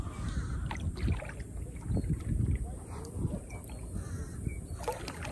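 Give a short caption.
Kayak paddle strokes splashing and dripping in calm water, over a steady low rumble.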